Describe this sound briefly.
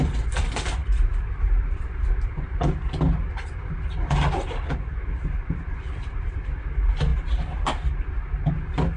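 Cardboard trading-card box being handled and opened: the box slid out of its sleeve and its cardboard insert folded open.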